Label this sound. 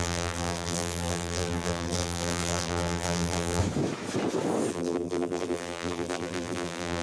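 steam locomotive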